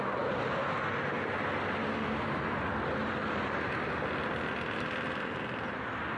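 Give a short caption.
Steady noise of a rail yard heard through a camcorder microphone.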